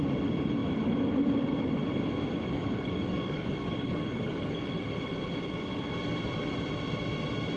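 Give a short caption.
Madrid Metro train approaching through the tunnel and pulling into an underground platform.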